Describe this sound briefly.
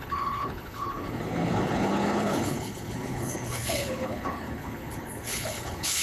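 Autocar ACX garbage truck with a Heil Freedom front-loader body.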